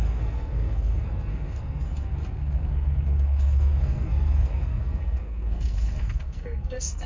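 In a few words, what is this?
road traffic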